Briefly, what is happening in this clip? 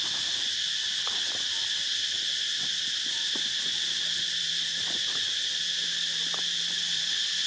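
Steady forest insect chorus, a continuous high-pitched drone at an even level.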